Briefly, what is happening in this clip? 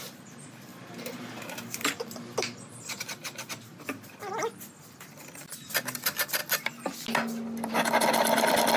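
Hand tool worked along a hardwood beam.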